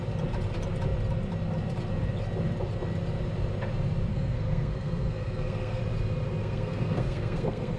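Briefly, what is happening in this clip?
Volvo L60H wheel loader running steadily under load while its V-plow pushes through snow drifts.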